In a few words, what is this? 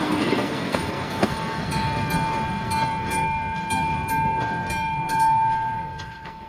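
crossing bell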